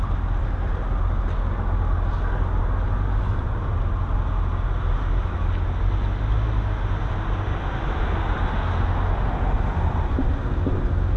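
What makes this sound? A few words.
background noise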